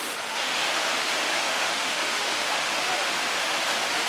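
Rushing river water heard as a steady, even hiss.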